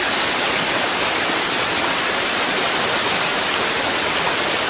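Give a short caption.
Steady, unbroken rushing of creek water, an even hiss with no change in level.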